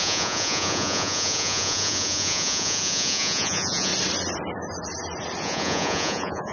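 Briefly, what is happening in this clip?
An ACE commuter train of bilevel passenger cars passing close by, a loud steady rush of wheels on rail.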